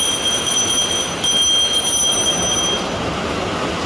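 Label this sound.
handbell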